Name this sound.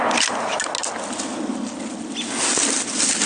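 shotgun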